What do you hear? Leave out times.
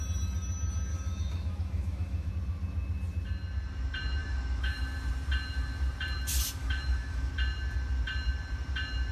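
A train rolls past with a deep, steady rumble.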